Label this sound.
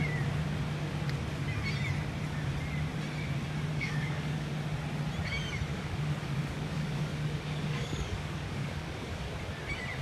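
seabirds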